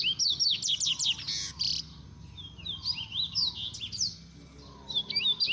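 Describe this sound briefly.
Double-collared seedeater (coleirinho) singing.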